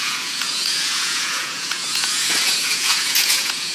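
Small electric drive motors of an Air Hogs Hyperactives remote-control stunt car running, a steady high whir.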